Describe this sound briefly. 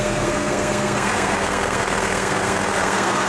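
Steady drone of a helicopter's engine and rotor, heard from inside its cabin, with a constant low hum. The drone changes character abruptly a few times.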